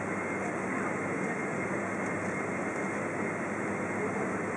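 Boeing 777-200's GE90 turbofan at takeoff power on the takeoff roll, heard from inside the cabin over the wing: a steady, loud engine noise with a thin high whine running through it.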